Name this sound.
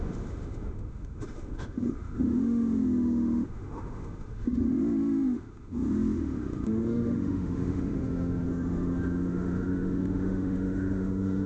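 motorcycle engine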